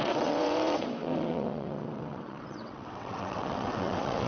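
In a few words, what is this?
car engine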